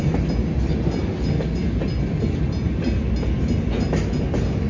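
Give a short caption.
Freight train of empty centerbeam flatcars rolling past: a steady rumble of steel wheels on the rails, with scattered clicks and clanks throughout.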